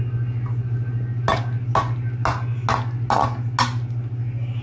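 A spatula knocking against a metal wok while a cooked pork and opo (bottle gourd) dish is stirred: about eight sharp knocks at uneven intervals, starting about one and a half seconds in, over a steady low hum.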